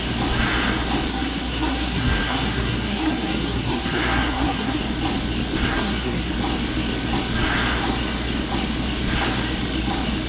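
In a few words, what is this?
machine drone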